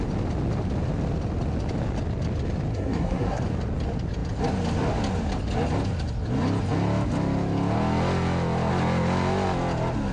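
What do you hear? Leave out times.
Off-road race truck's engine heard from inside the cockpit, revving up and down repeatedly as the driver accelerates and backs off.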